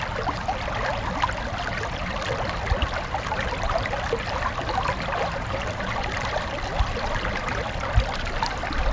Der Bach war an dieser Stelle Jahrzente verrohrt. Nun plätschert er wieder frei.
The creek was piped at this point decades. Now he splashes freely again.